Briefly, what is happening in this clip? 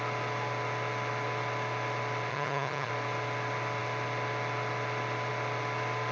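Steady low electrical hum with faint hiss and a thin, unchanging tone above it: background noise of the recording chain, with no other sound.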